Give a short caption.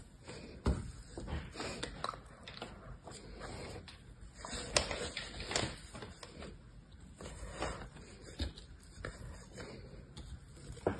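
Small plastic stamps pressed into kinetic sand, with soft sandy scraping and irregular light clicks and taps of plastic being handled and set down.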